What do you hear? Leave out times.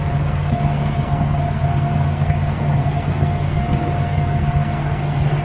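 An abra water taxi's inboard diesel engine running at a steady pitch, with the hiss of water along the hull.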